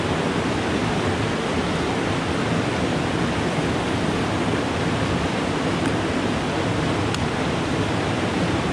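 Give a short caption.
Rushing water of a waterfall and rapids tumbling over rocks, a steady, even roar.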